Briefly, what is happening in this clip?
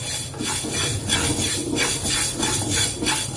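Wooden spatula stirring fenugreek seeds as they dry-roast in a small nonstick frying pan.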